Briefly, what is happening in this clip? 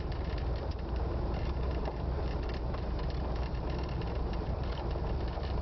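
1964 Ford F-100 pickup's engine idling steadily with the hood up.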